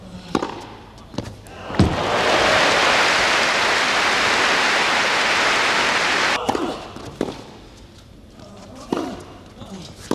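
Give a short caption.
Tennis ball struck back and forth in a long rally on an indoor carpet court.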